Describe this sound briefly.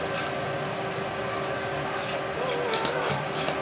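Scales being scraped off a rohu fish against the blade of a boti: quick runs of sharp, scratchy clicks in bursts with short pauses between them.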